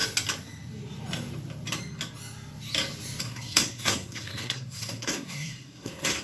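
Water-pump pliers clicking and scraping on the chrome nut of a wall mixer leg as it is gripped and tightened to stop a leak: a string of irregular sharp metal clicks over a steady low hum.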